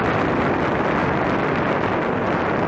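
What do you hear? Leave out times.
Steady rush of wind buffeting the microphone of a Yamaha Fazer 150 motorcycle riding at road speed, with the bike's running noise mixed in underneath.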